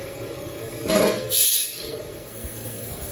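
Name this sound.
hopper dryer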